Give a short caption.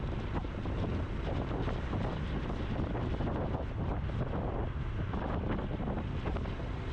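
Steady wind rush on the microphone of a moving motorcycle, with the Honda Super Cub C125's single-cylinder four-stroke engine and exhaust running underneath at an even cruising speed.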